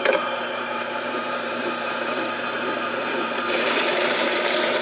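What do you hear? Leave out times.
Tribest Greenstar Elite twin-gear masticating juicer crushing celery stalks as they are pushed down the chute into its slow-turning gears: a continuous grinding crunch over a steady motor hum.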